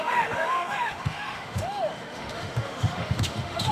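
Basketball dribbled on a hardwood arena court, a run of bounces, with short squeaks from players' sneakers.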